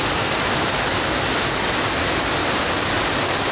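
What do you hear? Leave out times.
Steady hiss of water spraying from rows of overhead nozzles in a car-factory water-test booth, drenching a Land Rover Defender's body. This is the vehicle's water-leak test.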